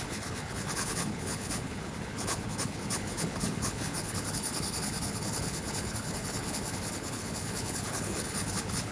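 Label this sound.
pencil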